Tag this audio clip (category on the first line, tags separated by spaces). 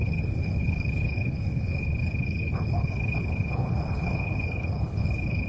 Soundscapes > Nature
Ambience Barking Crickets Dogs Farm Night Owl Portugal Rural Summer